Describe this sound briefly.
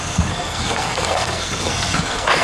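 Stream water running steadily, with a few faint knocks and rustles.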